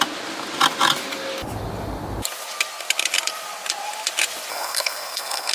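A wood chisel pushed by hand, paring and cleaning up the edges of a drilled oval hole in a wooden board. It makes faint short scrapes and crisp little clicks as the blade shears off chips, coming more often in the second half.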